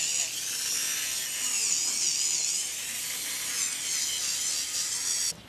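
Dental laboratory handpiece whining at high speed as a small polishing point smooths the acrylic of a repaired oral appliance, its pitch dipping and rising. It stops shortly before the end.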